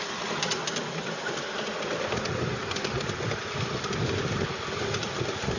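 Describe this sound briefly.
Miniature ride-on railway train running along its track.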